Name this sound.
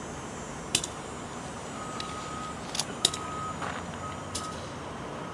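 backup alarm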